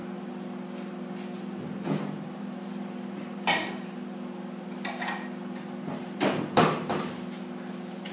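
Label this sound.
spoon stirring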